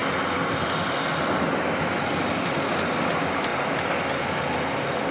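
Steady distant hubbub of a large outdoor agricultural show, with no single sound standing out.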